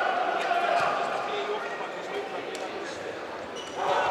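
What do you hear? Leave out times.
Handball bouncing on an indoor court floor under a murmur of spectators' voices.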